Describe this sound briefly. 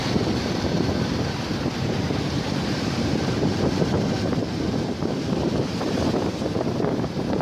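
City road traffic heard from a moving vehicle, with wind rushing on the microphone.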